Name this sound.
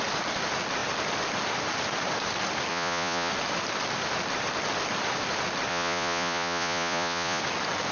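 rain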